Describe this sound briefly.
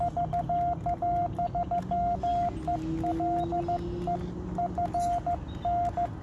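Morse code (CW) on a 47 GHz amateur radio station: a single mid-pitched beep keyed on and off in dots and dashes, over a steady low background noise.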